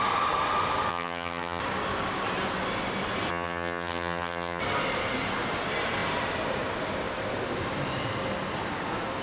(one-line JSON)
{"title": "The Squaire, Frankfurt am Main, Deutschland - Anthrophonies: Frankfurt Flughafen-Fernbahnhof", "date": "2022-04-30 11:10:00", "description": "An example of Anthrophony: All sounds created by humans e.g., talking, car horns, construction machines, aircrafts…. etc.\nDate: 30.04.2022.\nTime: Between 10 and 11 AM.\nRecording Format: Binaural.\nRecording Gear: Soundman OKM into ZOOM F4.\nWe also have a focus in Multimedia Installations and Education.", "latitude": "50.05", "longitude": "8.57", "altitude": "115", "timezone": "Europe/Berlin"}